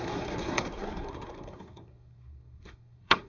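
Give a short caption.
Drill press running and boring into a pine block.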